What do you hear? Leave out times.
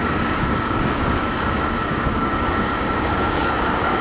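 Commuter motorcycle cruising steadily on the road, heard from the rider's camera: engine and wind noise with a thin steady whine.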